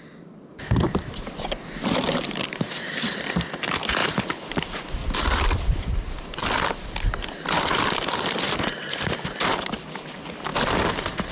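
A plastic bag crinkling and rustling in irregular bursts as it is handled, starting about half a second in.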